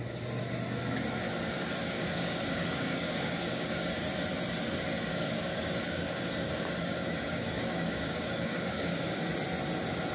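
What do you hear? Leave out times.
Horumon (offal) sizzling steadily on a hot flat-top griddle, the sizzle rising as the pieces are tipped onto the plate. A few sharp clicks of the cooking utensils on the griddle.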